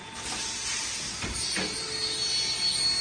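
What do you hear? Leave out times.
Scotchman GAA-500-90 automatic circular cold saw running through its cycle: a steady machine hum with several sharp knocks and short hisses from the clamps and feed.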